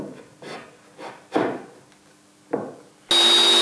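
A plywood panel being set into the rebates of a wooden frame: a few light knocks and scrapes of wood on wood, the loudest about one and a half seconds in. Near the end a bench table saw is heard running steadily with a high whine.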